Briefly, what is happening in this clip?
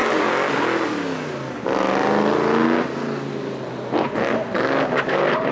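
Ford XY Falcon race car's engine revving hard, its pitch climbing and dropping back several times through gear changes and braking, with tyres squealing in the corners.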